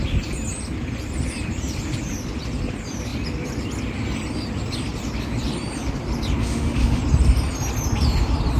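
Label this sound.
birds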